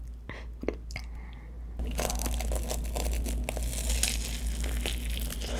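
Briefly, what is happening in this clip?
Close-miked eating of a breaded mozzarella corn dog dipped in tteokbokki sauce: soft wet clicks as it is dipped.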